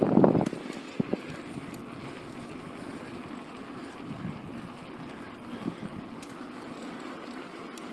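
Wind buffeting the handheld camera's microphone in a loud gust for about the first half second, then a steady low rush of outdoor wind noise.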